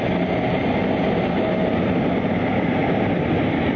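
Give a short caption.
An EP07 electric locomotive hauling passenger coaches draws up along the platform and rolls past, its running noise and wheel rumble growing steadily louder as the coaches go by.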